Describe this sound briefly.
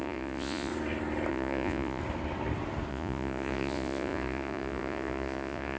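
Distant engine droning steadily, its pitch drifting slowly.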